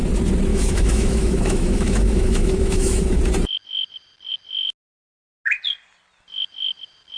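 Insects chirping in short, repeated high-pitched pulses over a steady low rumbling noise. The rumble cuts off suddenly a little before halfway, leaving the insect chirps alone with gaps of silence between them, and one short rising call a little after halfway.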